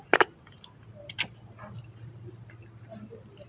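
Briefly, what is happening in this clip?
Baby monkey sucking milk from a feeding bottle: faint wet clicks and smacks in small clusters.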